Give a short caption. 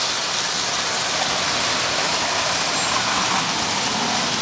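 Lionel O-gauge toy trains, among them an Illinois Central GP-9 diesel, running on three-rail tubular metal track.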